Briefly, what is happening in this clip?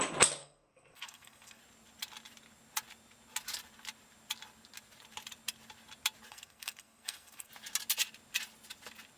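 Mosaic tiles clicking and clinking against one another, in irregular runs of small sharp taps, as the tile sheets are set and nudged into place by hand.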